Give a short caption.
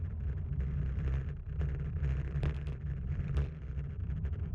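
Loud, steady low rumble of wind buffeting the microphone of a camera riding along a paved road, mixed with road noise, with scattered short knocks.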